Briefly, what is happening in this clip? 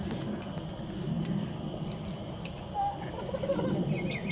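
Outdoor ambience.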